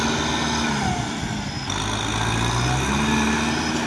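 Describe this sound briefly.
Kubota tractor's diesel engine pulling a disc plough.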